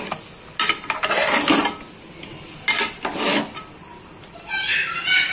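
Steel ladle stirring cooked bitter gourd pieces in a metal pot, with a few separate clinks and scrapes of metal on metal. Near the end comes a short high-pitched sound that rises in pitch.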